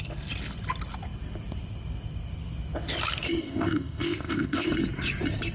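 Bulb-type battery hydrometer drawing electrolyte from a cell of a flooded lead-acid deep-cycle battery: small liquid gurgles and clicks as the rubber bulb is worked, mostly in the second half. This is a specific-gravity check of the battery's state of charge.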